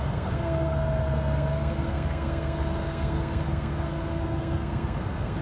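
Diesel engines of a HAMM 3410 road roller and a Kobelco crawler excavator running steadily at close range. Over the low engine drone a higher whine fades in and out several times.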